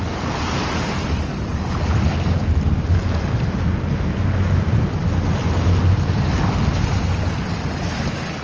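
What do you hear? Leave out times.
Wind buffeting the microphone over a steady wash of water, in uneven gusts.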